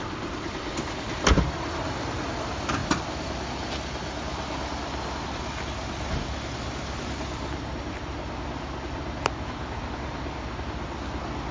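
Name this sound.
car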